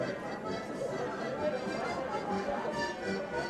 ulrichsberg, esv-halle - pausen-atmo »personen der handlung - ein fest«, peter ablinger: »landschaftsoper ulrichsberg«, VII. akt